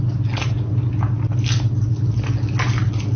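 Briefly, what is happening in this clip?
Close-up chewing and wet mouth sounds of someone eating curried rice and chicken by hand: irregular sharp wet clicks and squelches as the mouthfuls are chewed.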